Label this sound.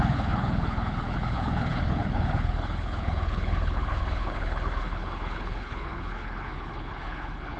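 tiltrotor aircraft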